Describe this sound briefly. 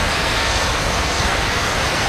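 Steady rushing noise of a river, with a few faint high chirps over it.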